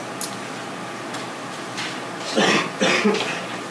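A person coughs twice in quick succession, about two and a half seconds in, over the quiet hum of a room.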